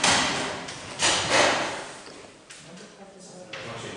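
Chalk writing on a blackboard: a series of scratchy strokes, the strongest near the start and around one and a half seconds in, weaker ones near the end.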